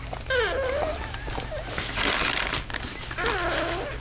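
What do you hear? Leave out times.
Newborn Labradoodle puppies crying: about five thin, high squealing cries that dip and bend in pitch.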